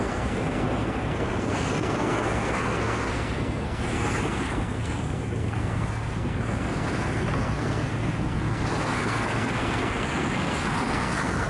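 Sea waves washing onto the shore, heard close up at the water's edge, swelling about one and a half seconds in and again near the end. Wind buffets the microphone throughout.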